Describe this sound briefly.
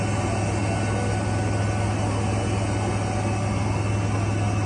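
Helicopter cabin noise: the steady loud drone of the engines and rotor heard from inside the cockpit.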